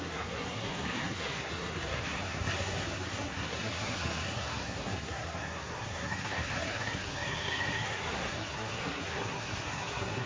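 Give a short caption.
Busy street traffic: minibus and motorcycle engines running and passing close by, a steady low rumble with the indistinct voices of people around.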